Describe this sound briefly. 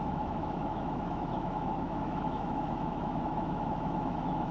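Steady driving noise of a car under way: engine and tyre noise with a constant mid-pitched hum and no sudden events.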